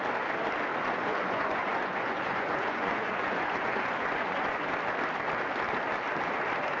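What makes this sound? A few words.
applause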